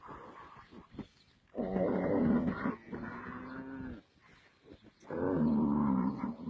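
Cattle bellowing: two long, loud calls, each lasting about two seconds, the second starting about a second after the first ends.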